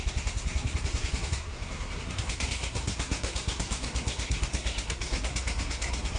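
Small engine idling with an even beat of about seven pulses a second, dipping briefly about one and a half seconds in.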